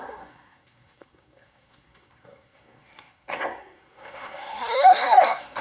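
A person laughing: a short laugh at the very start, a quiet stretch, then a louder, high-pitched laugh near the end.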